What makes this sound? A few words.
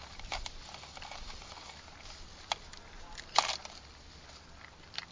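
scissors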